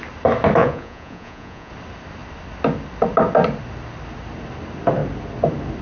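Short wooden knocks and small metallic clacks in three brief clusters as a wooden cabinet door is laid on a workbench and steel cup hinges are handled and set into their drilled recesses.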